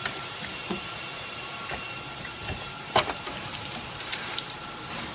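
Clicks and knocks of hands working metal parts of an open rack server, the GPU riser cage being seated and tightened, with one louder knock about halfway through, then light rattling and ticking as the GPU power cable bundle is handled.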